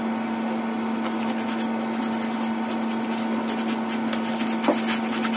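Graphite pencil scratching across paper in quick repeated strokes as lines are drawn, the strokes coming thicker from about two seconds in, over a steady low hum.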